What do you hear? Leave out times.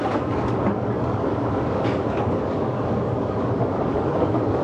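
Steady sizzling and hissing from two hot aluminium sauté pans as white wine and fish stock are poured over softened shallots, with a low steady rumble underneath.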